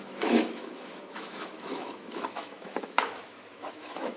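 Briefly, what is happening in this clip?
Small cardboard box being handled and opened by hand: irregular scraping and rubbing of the cardboard flaps, with a few sharp knocks and clicks.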